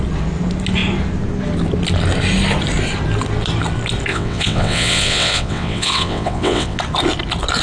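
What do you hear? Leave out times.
A person biting into and chewing raw cucumber close to the microphone.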